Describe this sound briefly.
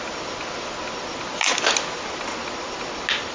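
Nickels clicking as they are set down on coins in a plastic tray.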